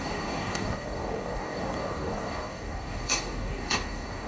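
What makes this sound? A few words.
metal clink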